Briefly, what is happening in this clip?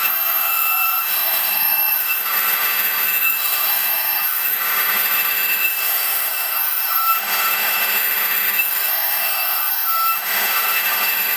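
CNC router spindle running with a steady high whine while a quarter-inch end mill rough-cuts a walnut block.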